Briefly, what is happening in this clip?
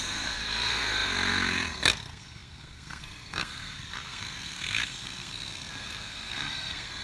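Dirt bike engine heard from on board the bike as it is ridden over sand, under a noisy rush.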